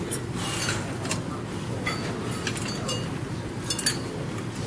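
Steady gym background noise with a handful of light, short clinks and clicks scattered through it, two of them close together about four seconds in.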